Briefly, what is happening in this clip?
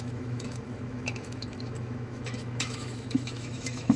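Stainless steel mesh strainer and steel bowls clinking and scraping against each other as mango pieces are scooped out and tipped into the spice mix, in irregular sharp clinks. A steady low hum runs underneath.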